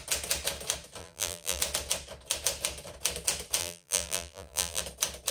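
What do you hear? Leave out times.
1957 Smith Corona Sterling manual typewriter being typed on.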